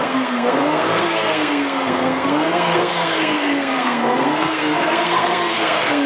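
Nissan Skyline R34 GT-R's twin-turbo straight-six engine revving, its pitch rising and falling smoothly three times as the car pulls out. The sound draws the reaction that it sounds crazy.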